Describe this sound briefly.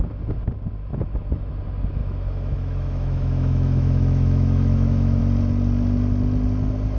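BMW R 1200 GS boxer-twin engine running at road speed, with wind rushing over the rider.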